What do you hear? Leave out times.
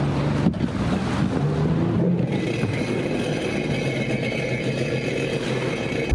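Sea-Doo personal watercraft's engine and jet pump running with water rushing as it rides up onto a floating dock.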